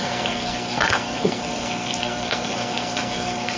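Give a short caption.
Small plastic toy pieces clicking as they are handled.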